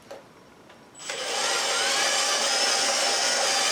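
Cordless drill starting about a second in and running steadily as it chamfers the edge of a lifter valley vent hole in a cast-iron Vortec 5.7 small-block Chevy engine block, ahead of tapping it for a 1/4 NPT standpipe.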